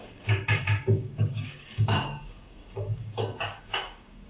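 Kitchen utensils clinking and knocking against dishes: a string of short, sharp clinks in small clusters, with quieter gaps between.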